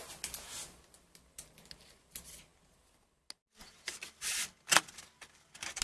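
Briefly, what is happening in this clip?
Thin plastic film wrapping crinkling and tearing as it is pulled off a packaged fabric bag.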